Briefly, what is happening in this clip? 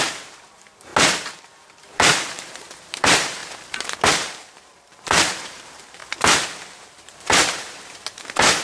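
Stone axe chopping into a hazel sapling's stem.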